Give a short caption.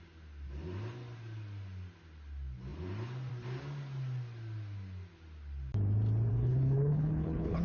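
10th-generation Honda Civic Si's turbocharged 1.5-litre four-cylinder revved in a string of short rises and falls while parked.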